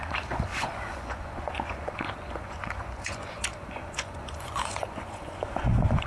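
Close-miked chewing of potato wedges: wet mouth clicks and soft crunches, with a short low thud about five and a half seconds in.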